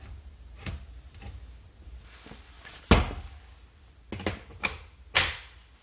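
Hard plastic clicks and knocks as an M18 REDLITHIUM battery pack is handled and slid onto a Milwaukee M18 FUEL grinder: faint taps at first, then a loud knock about halfway through and a cluster of clicks ending in a loud snap as the pack goes home on its rails.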